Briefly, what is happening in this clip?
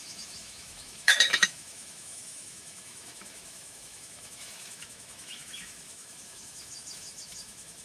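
Insects trilling in repeated high bursts over a steady high insect drone, broken by a few sharp clicks and knocks.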